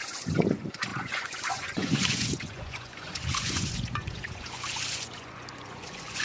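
Hands sloshing and splashing in large metal basins of water, first washing raw chicken pieces and then rinsing rice, in repeated strokes about once a second.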